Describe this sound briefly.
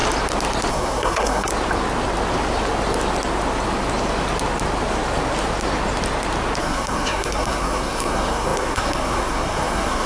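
Steady woodland background hiss with scattered small clicks and knocks from a person moving about and handling things.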